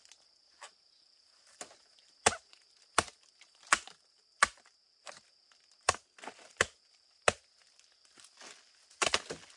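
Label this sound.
chopping wood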